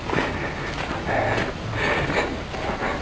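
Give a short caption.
Footsteps on short mown grass while walking with a handheld camera, heard as a faint, irregular patter of soft steps and handling rustle.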